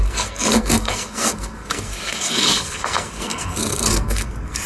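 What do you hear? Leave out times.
Cold Steel Pocket Bushman folding knife carving wood in repeated, irregular scraping strokes.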